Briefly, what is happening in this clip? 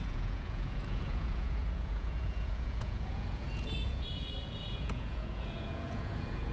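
Street traffic.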